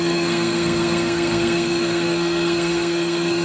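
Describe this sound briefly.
Metal lathe running.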